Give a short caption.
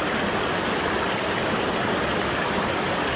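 Stream water tumbling over rocks below a small waterfall: a steady, even rush of splashing water.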